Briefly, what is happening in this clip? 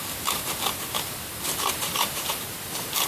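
Small scissors snipping through a felt strip, about a dozen faint, short snips spaced unevenly as the excess felt is trimmed away.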